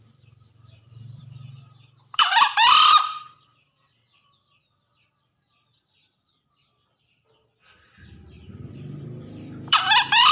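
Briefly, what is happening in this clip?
Male green junglefowl crowing.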